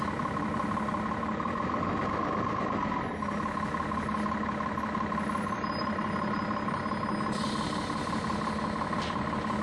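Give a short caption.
Inside a 2011 NABI 40-SFW transit bus, its Cummins ISL9 diesel engine running at a steady pitch with the HVAC off.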